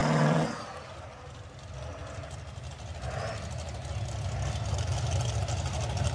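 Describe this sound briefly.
Ford pickup's diesel engine revving hard over and over, its pitch climbing and falling, with a high whine rising and falling alongside it as the truck churns through mud.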